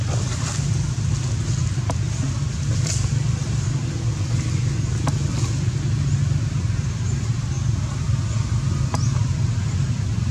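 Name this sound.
engine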